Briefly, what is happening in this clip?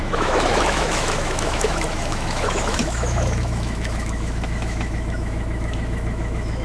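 A narrowboat's diesel engine running steadily at cruising speed, a low even thrum.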